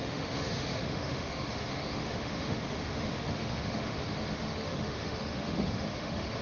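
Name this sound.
combine harvester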